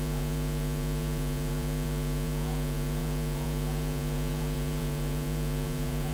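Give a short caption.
Steady electrical mains hum, a low buzz with several overtones, holding at one level throughout; no other sound stands out.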